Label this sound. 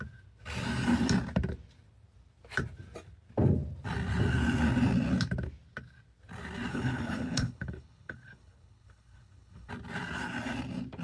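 knife sharpening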